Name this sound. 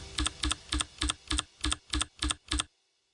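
camera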